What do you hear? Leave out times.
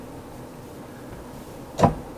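Metal clinks and knocks from handling a clutch pedal assembly's steel pivot shaft and sliding it into the pedal bracket.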